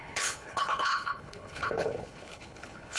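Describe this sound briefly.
Restored M16-style rifle firing.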